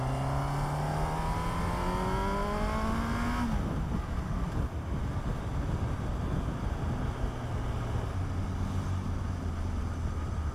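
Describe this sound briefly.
Honda CB1000R inline-four engine accelerating in one gear.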